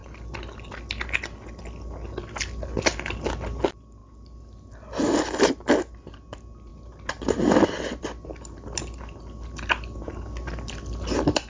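Close-miked chewing and slurping of black-bean-sauce instant noodles, with light clicks of chopsticks on the plate; two longer, louder slurps come about five and eight seconds in.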